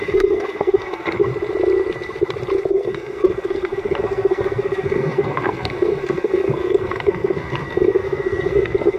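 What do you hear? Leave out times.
Underwater ambience picked up by a camera in shallow sea water: a steady low hum with sloshing water and a constant crackle of small clicks.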